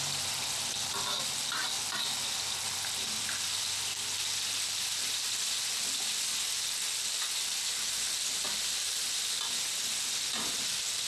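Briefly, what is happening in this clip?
Chicken wings deep-frying in hot oil in a wok.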